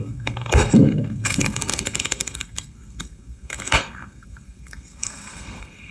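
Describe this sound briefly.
Paper sketchbook being handled on a wooden desk.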